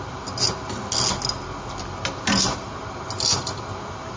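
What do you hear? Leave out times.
Long metal kitchen tongs clicking together and tapping against a pan as chicken pieces are turned in water.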